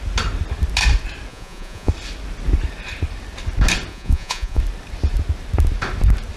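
Footsteps and gear knocking as an airsoft player moves through rooms, with irregular low thumps and a few sharp clicks, the loudest about three and a half seconds in and again near the end.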